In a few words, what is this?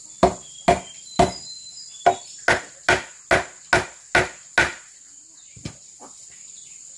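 wood chopping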